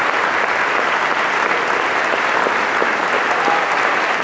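Audience applauding, many hands clapping in a steady, dense stream with no break.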